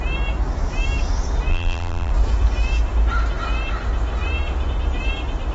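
Red-breasted nuthatch calling: a steady series of about eight short, evenly spaced calls, over a low background rumble.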